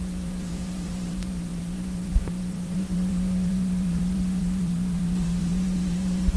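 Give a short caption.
Steady electrical mains hum, a constant low buzz with overtones and no change in pitch or level, on the audio track of a blank stretch of old videotape.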